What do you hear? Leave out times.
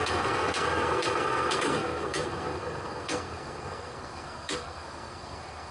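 FS 64 level-crossing barrier mechanism raising its boom.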